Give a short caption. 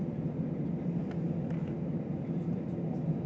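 Airliner cabin noise: the steady low drone of the jet engines while the plane taxis on the ground, heard from inside the cabin.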